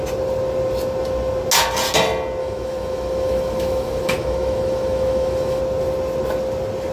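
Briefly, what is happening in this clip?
A steady hum.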